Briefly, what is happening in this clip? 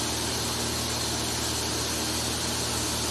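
Zlín Z-42 light aircraft's inverted six-cylinder piston engine and propeller running steadily in flight, at an even pitch with no change in power.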